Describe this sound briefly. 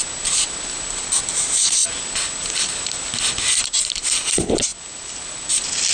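Close scratching and rubbing of a hand on a handheld camera while it is swung about, in short scattered bursts.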